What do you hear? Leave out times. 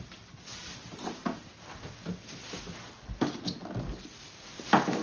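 Hollow plastic toy fruit being handled and dropped into a thin plastic bag: scattered light knocks and rustling.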